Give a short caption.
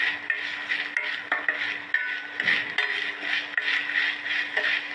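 A spatula stirring and scraping onions, green chillies and ginger-garlic paste as they fry in oil in a steel pan, in quick repeated strokes over a steady low hum. The paste is being fried until its raw smell is gone.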